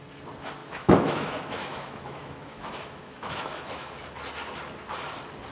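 A loud knock about half a second in, then lighter, scattered knocks and rustling: footsteps on a stage as dancers in regalia walk off it.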